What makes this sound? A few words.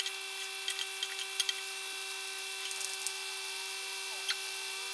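cooking utensils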